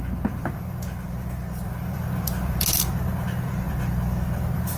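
Hairstyling tools being handled: a few light clicks, with a sharper double click about three seconds in, over a steady low hum.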